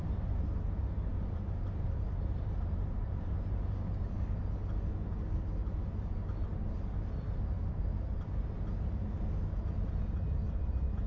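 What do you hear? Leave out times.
Scania V8 530S truck's 16-litre V8 diesel running steadily under way, a constant low drone with road noise, heard from the cab.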